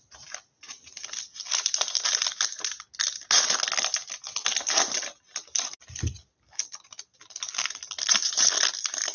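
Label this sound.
card pack wrapper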